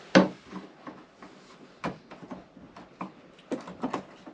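Irregular sharp clicks and taps of hand tools, a metal straightedge and a bevel gauge, being set against wooden boat frames while a cut is marked out. The loudest comes about a third of a second in, with others near the middle and a quick cluster near the end.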